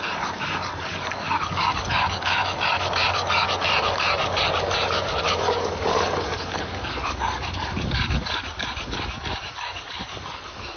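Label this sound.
animal panting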